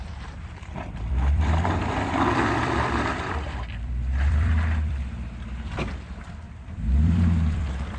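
Toyota Tundra's 5.7-litre V8 with an aftermarket exhaust rumbling at low speed, swelling in several short throttle surges as the truck crawls over deep muddy ruts. Tyres hiss and scrape through the mud, and there is one sharp knock about two-thirds of the way through.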